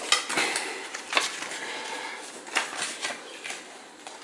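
Light taps and clicks of plastic Blu-ray cases and their cardboard slipcovers being handled on a table, a few scattered ticks over the first three seconds, then fading.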